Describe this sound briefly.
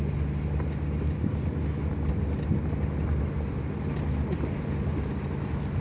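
Open safari jeep's engine running steadily, with wind buffeting the microphone.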